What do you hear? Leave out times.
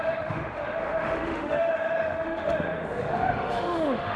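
Basketball dribbling and bouncing on a hardwood gym floor during play, with indistinct voices of players and spectators, all echoing in a large gym hall.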